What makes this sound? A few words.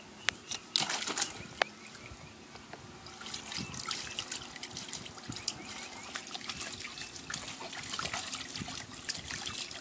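water splashing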